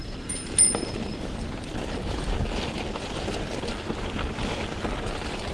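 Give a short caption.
Trek Marlin 5 mountain bike ridden off-road: a steady rush of tyre and wind noise with small clicks and rattles from the bike.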